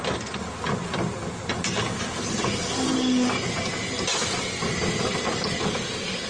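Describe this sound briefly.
Narrow-gauge Beyer Peacock 0-6-0 tank locomotive No. 822 'The Earl' moving slowly past with steam hissing, and a run of metallic clanks and knocks from its running gear and the train.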